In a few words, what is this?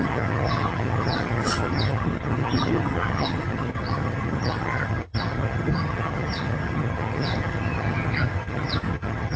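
bird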